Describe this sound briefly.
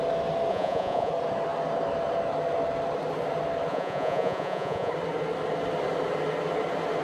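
A NutriBullet personal blender runs continuously, blending a smoothie, its motor giving a loud, steady whine.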